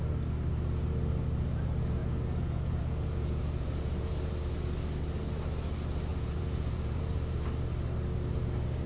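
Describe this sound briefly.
Steady low motor-like hum, unchanging in pitch and level, with a faint higher tone that comes and goes.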